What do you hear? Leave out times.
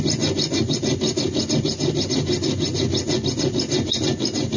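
Flat hand file rasping back and forth in quick, even strokes across a small screw clamped upright in a vise, filing the screw by hand.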